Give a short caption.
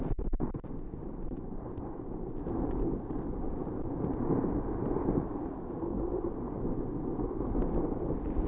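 Wind rushing over the microphone of a camera carried down a ski slope.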